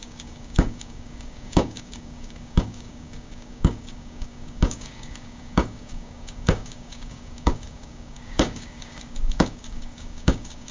weak footstep on wood